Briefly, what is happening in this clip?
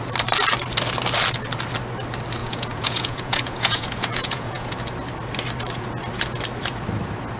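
Intermittent rustling and light clicks of trading cards and soft plastic card sleeves being handled, over a steady low hum.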